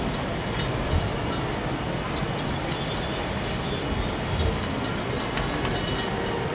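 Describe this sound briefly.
Steady, even din of a large, busy exhibition hall, with a few faint knocks.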